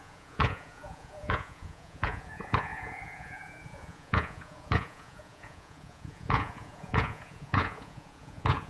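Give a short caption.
Basketball bouncing on a concrete court: a few uneven bounces.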